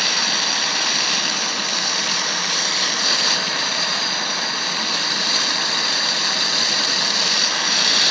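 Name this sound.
gas torch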